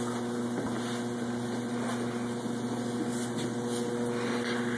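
Electric potter's wheel motor running with a steady low hum.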